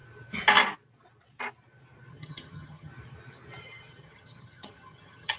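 A few sharp clicks and a short burst of noise about a second in, with a smaller one soon after, over a faint steady hum and a thin steady whine, heard through video-call audio.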